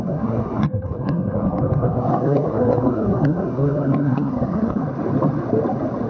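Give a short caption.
Steady, muffled underwater rumble of moving water picked up by a camera in its housing, with a few faint clicks.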